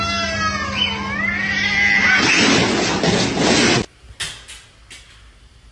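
Two domestic cats caterwauling at each other: long, wavering yowls that bend up and down in pitch, turning into a louder, rougher screech about two and a half seconds in that cuts off suddenly.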